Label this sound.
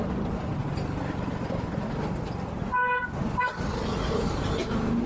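vehicle horn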